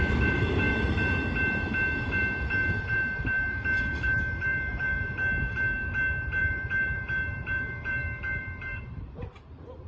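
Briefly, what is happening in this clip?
Double-stack container train's cars rolling past, a low rumble of wheels on rail that fades as the rear of the train moves away.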